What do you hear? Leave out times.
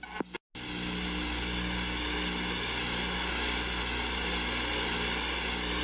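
Aircraft engines running on a carrier flight deck: a steady drone with a high whine.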